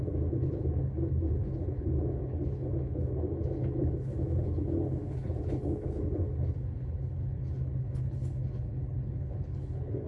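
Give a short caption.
Diesel passenger train running along the track: a steady low rumble with the engine's drone and occasional clicks.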